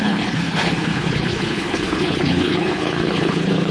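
An engine runs steadily with a low drone that rises a little in pitch around the middle. A single sharp click comes about a second in.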